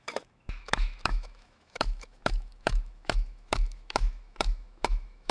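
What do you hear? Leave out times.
A knife being batoned through firewood to split kindling.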